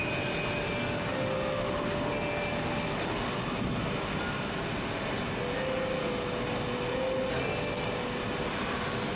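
A steady, even rumbling ambience, with faint held tones that come and go over it.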